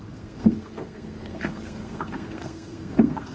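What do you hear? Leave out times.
Pedal-drive fishing kayak under way on calm water: a faint steady hum with water noise along the hull, broken by scattered short knocks and creaks from the hull and gear.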